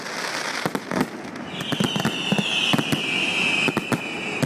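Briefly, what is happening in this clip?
Fireworks display at close range: rapid shell bursts and sharp bangs over a constant crackle.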